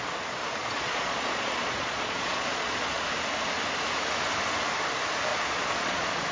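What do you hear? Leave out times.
Steady rushing hiss of surf and breaking water, with no engine or voice standing out.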